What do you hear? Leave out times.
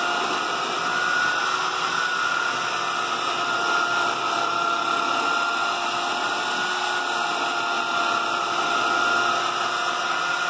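Handheld belt sander running at a steady pitch, its belt sanding the edge of a clear plastic aircraft canopy.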